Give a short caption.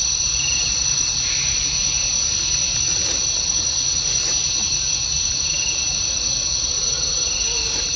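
Steady high-pitched insect chorus.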